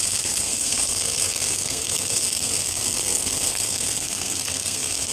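Tomahawk beef steak sizzling steadily as its edge sears on a very hot ridged grill pan, with small crackles and spits throughout.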